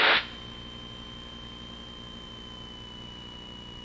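A voice cuts off in the first half-second, then near silence on an aircraft intercom feed: faint hiss with a thin, steady high-pitched whine and a fainter lower one, sinking very slightly in pitch. No engine noise comes through.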